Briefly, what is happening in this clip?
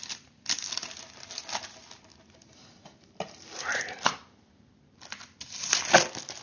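Plastic bag crinkling in irregular bursts as it is handled, with brief pauses between handlings.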